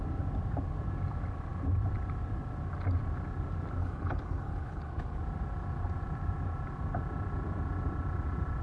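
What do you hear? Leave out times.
Light, irregular clicks and knocks of rod, reel and hull being handled on a fishing kayak while a small fish is reeled in and swung aboard, over a faint steady high-pitched hum.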